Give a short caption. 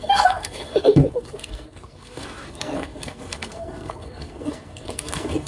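Several children's voices in short bits and giggles.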